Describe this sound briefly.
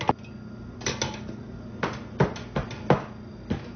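Irregular sharp knocks and clacks of hard kitchen objects, such as utensils, trays and tools, being handled and set down during bakery work.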